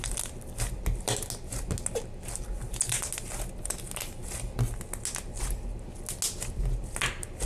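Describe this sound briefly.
Slime being squeezed, poked and stretched by hand, giving a run of sharp crackles and small snaps as it pulls and tears.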